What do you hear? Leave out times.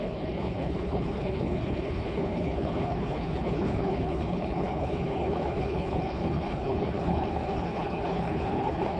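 Cabin sound of a C651 metro train accelerating away from a station.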